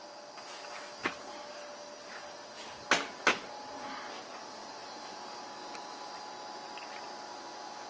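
A few sharp knocks or clicks, one about a second in and two close together about three seconds in, over a steady background hum with faint steady tones.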